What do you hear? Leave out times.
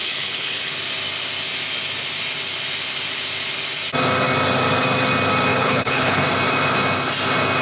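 Dairy milking system running its wash cycle.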